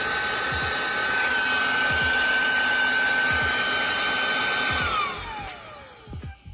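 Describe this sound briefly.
Heat gun blowing steadily with a high whine while heat-shrink butt connectors on the halo wiring are shrunk.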